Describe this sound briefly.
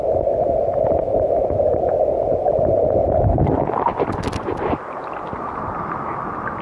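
Muffled water noise picked up by a smartphone microphone held underwater: a steady, dull rushing with scattered small clicks.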